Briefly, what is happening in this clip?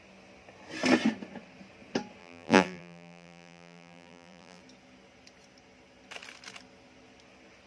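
Handling noises from a plastic air fryer and bagged utensils.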